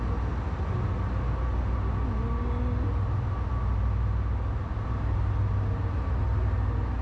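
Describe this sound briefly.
Steady low rumble of a diesel train's engine idling while it stands at the platform.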